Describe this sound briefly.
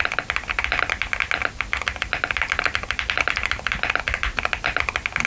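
Fast typing on a QK75 mechanical keyboard with a POM plate, full foam dampening, Aqua King v3 linear switches and PBT keycaps: a dense, continuous run of keystroke clacks.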